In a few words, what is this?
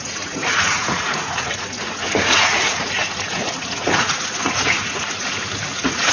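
stirring curry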